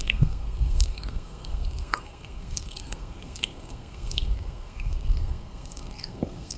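ASMR mouth sounds made close to the microphone: faint, irregular wet clicks and smacks of the lips and tongue, several a second.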